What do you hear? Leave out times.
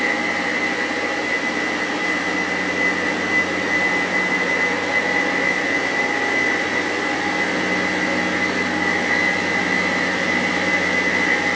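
Rail grinding train working the track: its rotating grinding stones rasp against the rail with a steady high whine over the low running of its engine, growing slightly louder as it comes closer.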